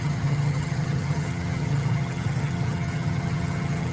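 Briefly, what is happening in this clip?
Vintage tractor engine running steadily at road speed, heard close to its own exhaust stack: a loud, even low drone with a fine regular pulsing beat.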